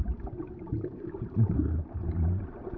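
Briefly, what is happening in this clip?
Muffled underwater sound through a GoPro's waterproof housing.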